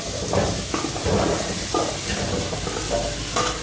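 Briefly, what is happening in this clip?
Seasoned vegetable cubes sliding and tumbling from a stainless steel bowl into an air fryer basket, a metal spoon scraping and knocking against the bowl: a run of irregular soft thuds and clinks.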